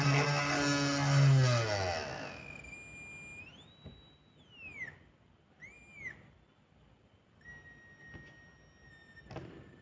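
Home-made single-coil brushless DC motor humming as it runs, its hum dropping in pitch and dying away about one and a half seconds in as the motor slows. After that the coil, driven by its two-transistor oscillator, gives a faint high whine that glides up, holds and falls back as the frequency potentiometer is turned, then settles into a steady faint tone.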